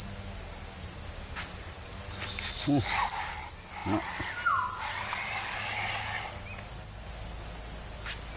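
Loud insect chorus from the riverside forest: a steady, high-pitched drone that does not let up, with a few faint short calls underneath.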